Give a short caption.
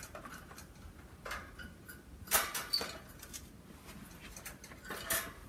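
A wire birdcage with a plastic base being handled and set down.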